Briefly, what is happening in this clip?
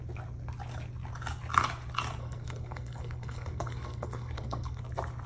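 Dogs crunching and chewing pieces of raw yellow carrot: irregular sharp crunches, coming in quick clusters at times.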